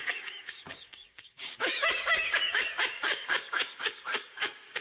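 High-pitched laughter: a quick run of short 'ha' sounds, about six a second, loudest about two seconds in and tapering off toward the end.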